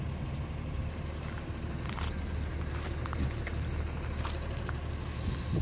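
Steady low engine hum of a motor vehicle, with a few faint clicks over it and a louder low rumble near the end.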